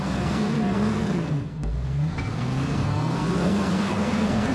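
Jeep Cherokee XJ engine revving up and down several times under hard throttle, with a sharp knock about two seconds in.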